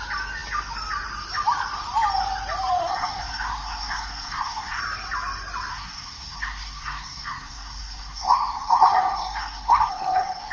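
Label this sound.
bird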